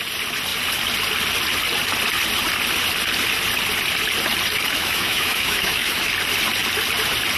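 A steady rush of flowing stream water. It fades in over about the first second, then holds even.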